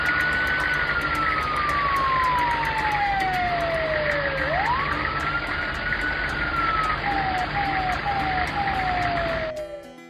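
Fire engine siren over engine rumble: two slow wails, each rising quickly and then falling, then a few short falling whoops, cutting off suddenly about nine and a half seconds in.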